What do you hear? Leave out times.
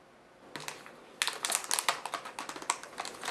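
Plastic candy-kit wrapper and foil pouch crinkling as the package is opened and its contents handled.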